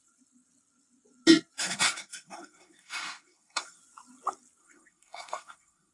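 A wooden spatula stirring chicken stock (yakhni) in a cooking pot: short, scattered splashes and knocks of the spatula against the pot, the loudest about a second in.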